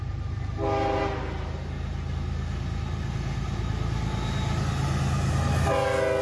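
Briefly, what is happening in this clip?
CSX freight locomotive's horn sounding two long blasts, a short one and a long one, over the diesel locomotive's rumble, which grows louder as the train approaches. The last blast is the loudest, after which the sound drops suddenly to a quieter train running by.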